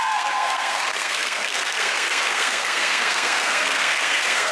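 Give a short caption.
Audience applauding steadily.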